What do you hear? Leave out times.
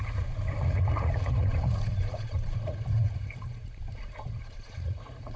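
Water sloshing and lapping against the hull of a wooden Eureka-class sailing canoe in the shallows, a steady low rumble.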